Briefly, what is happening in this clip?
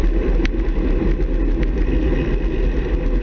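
Steady rush and rumble of wind and road noise on the microphone of a camera mounted on a road bike's handlebars, riding in a group of cyclists on asphalt. A few short, sharp clicks stand out along the way.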